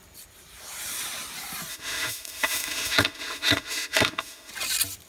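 Rammer rod sliding and scraping down the bore of a black-powder cannon, then three sharp knocks about half a second apart as the solid PLA cannonball is rammed home. The rod scrapes again briefly near the end.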